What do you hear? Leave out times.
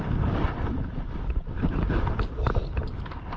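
Strong wind buffeting the microphone in loud, irregular gusts, with water splashing against the side of a small open boat.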